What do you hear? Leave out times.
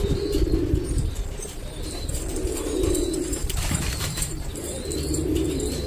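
Several domestic pigeons cooing continuously, their low warbling calls overlapping one after another.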